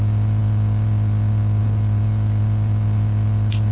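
Steady low electrical hum, typical of mains hum picked up by the microphone, with one faint click near the end.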